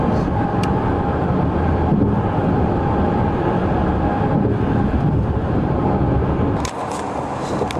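Car travelling at freeway speed, heard from inside: steady road and engine noise, which turns quieter and thinner about six and a half seconds in.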